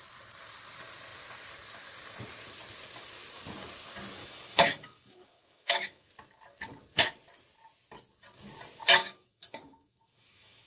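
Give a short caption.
Chopped greens sizzle steadily as they steam in a stainless steel pot and are stirred.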